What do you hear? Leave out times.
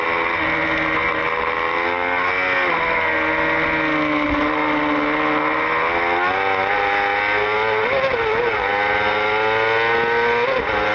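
Yamaha R6 sport bike's inline-four engine at racing speed, its revs climbing and dropping over and over as it shifts through the gears, braking into corners and accelerating out.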